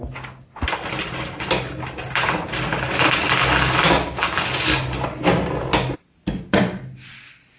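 Hand-cranked Crown crepe (fluting) iron turning: its corrugated rollers and crank gearing give a run of irregular metallic clicks and clatter as paper is fed through and crimped. The clicking breaks off about five and a half seconds in, with a couple more clicks after.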